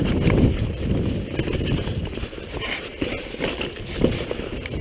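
Downhill mountain bike descending a dirt singletrack at speed: rumble of tyres on the trail with rattles and clatter from the bike, heard from a camera on the rider with low wind noise on the microphone. It is loudest in the first second and eases a little after.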